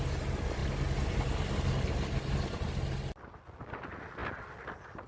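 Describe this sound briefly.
A sailboat's inboard diesel engine running with a steady low hum, under wind rumble on the microphone.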